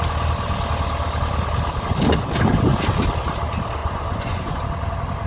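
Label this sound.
tractor engine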